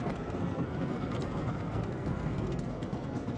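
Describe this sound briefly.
Automatic conveyor car wash at work, heard from inside the car: rotating side brushes scrubbing against the body amid water spray, a steady dense noise over a low motor hum.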